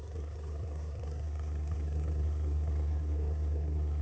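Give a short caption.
Repaired Kicker 10-inch CompRT subwoofer playing a 20 Hz test tone.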